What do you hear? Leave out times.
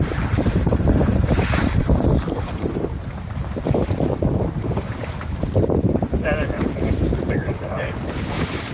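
Motorboat engine running steadily with water washing past the hull.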